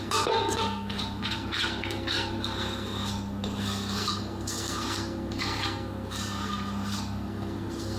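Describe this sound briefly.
A spoon scraping and clinking against a stainless steel stand-mixer bowl as cookie dough is scooped out, with scattered small taps and rubs.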